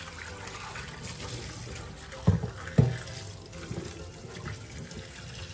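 Tap water running into a glass bowl of dried shiitake mushrooms in a stainless steel sink while hands rub and rinse them. Two dull knocks sound about two and a half seconds in, half a second apart.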